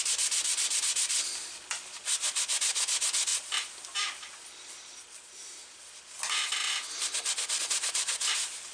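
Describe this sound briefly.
Cloth rubbed briskly back and forth over a black leather holster, buffing off leather conditioner: quick, even swishing strokes with a few short pauses.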